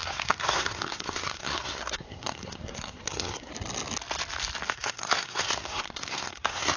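Clear plastic bags crinkling and rustling as toy autorickshaws are unwrapped by hand, with abrupt changes in the sound between short sections.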